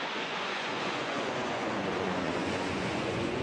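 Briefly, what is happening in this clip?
Boeing 787-9 airliner on final approach, landing gear down, passing low directly overhead.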